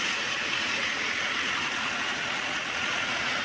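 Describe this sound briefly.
Tractor-powered thresher running steadily at working speed, driven through a PTO shaft by a New Holland 640 tractor's diesel engine: continuous mechanical noise from the machine.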